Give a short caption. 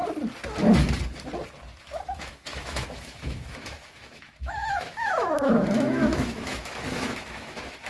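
Cocker spaniel puppies whining.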